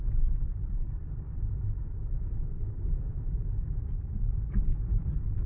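Steady low rumble of a moving car, engine and tyre noise heard from inside its cabin.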